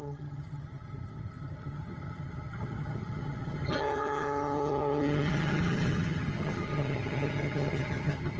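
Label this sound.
passenger train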